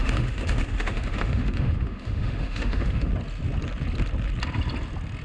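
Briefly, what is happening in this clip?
Wind buffeting the microphone of a camera riding along on a mountain bike at race speed, with tyre noise and frequent sharp rattles and knocks from the bike over rough ground.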